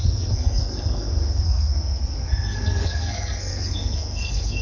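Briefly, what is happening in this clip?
Outdoor dawn ambience: insects trilling in one steady high-pitched drone, with scattered short bird chirps over a low steady rumble.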